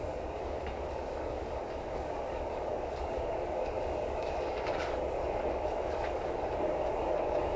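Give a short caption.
Passenger train running at speed, heard from inside the carriage.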